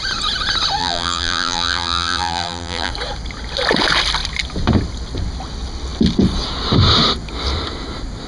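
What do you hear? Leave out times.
A small hooked bass splashing at the water's surface as it is reeled up to the kayak.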